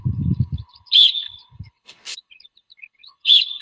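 Coach's whistle blown in two short, sharp blasts about two seconds apart, each one the cue for the next rep of the drill. A low rustling noise runs through the first second, with faint birdsong behind.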